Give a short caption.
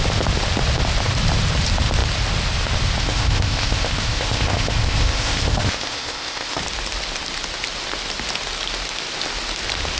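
Heavy rain falling on a surface, with many close drops ticking sharply.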